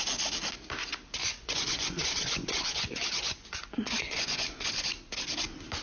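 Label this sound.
nail file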